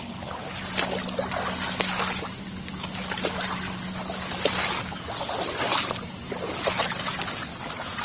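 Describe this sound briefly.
Dense reed and grass stalks swishing and rustling against the camera and clothing as people push through them on foot, in quick irregular brushes.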